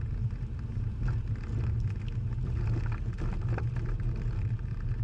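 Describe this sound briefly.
Jaguar E-type engine running steadily while the car is driven along a country road, heard from inside the car together with road noise.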